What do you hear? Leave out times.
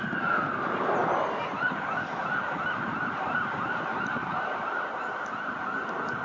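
Emergency vehicle siren wailing.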